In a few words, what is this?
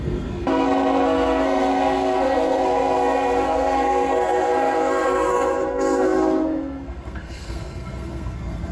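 train horn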